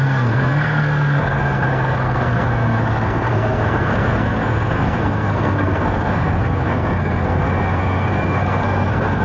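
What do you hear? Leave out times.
Kawasaki Z H2's supercharged inline-four engine running at low, steady revs while riding, with wind noise on the microphone.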